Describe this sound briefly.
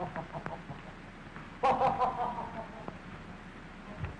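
A man laughing: three bouts of quick "ha-ha-ha" pulses, each trailing off, over the hiss of an old film soundtrack.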